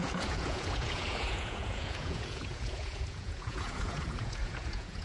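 Wind buffeting the microphone with small waves washing on a sandy shore, a little louder in the first second.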